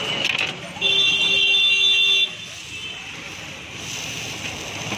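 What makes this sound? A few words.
vehicle horn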